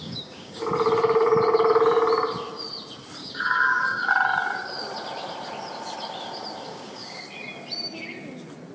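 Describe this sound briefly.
Small birds chirping and twittering in a forest soundscape.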